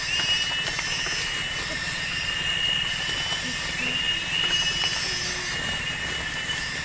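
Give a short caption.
Tropical forest ambience: a steady high insect drone.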